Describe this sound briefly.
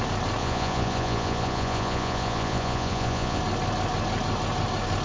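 A motor vehicle's engine idling steadily with a constant hum.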